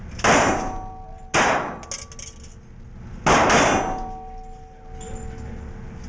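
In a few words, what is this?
pistol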